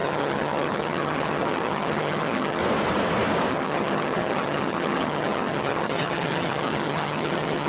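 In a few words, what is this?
stream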